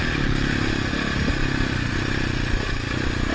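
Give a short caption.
Dirt bike engine running under way, its note rising and falling with the throttle, with frequent knocks and rattles as the bike goes over rough, rutted ground.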